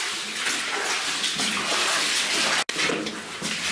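Footsteps splashing and sloshing through shallow water on a mine tunnel floor, in an uneven walking rhythm. The sound drops out for an instant about three seconds in.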